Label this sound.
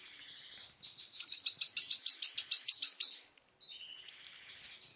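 goldfinch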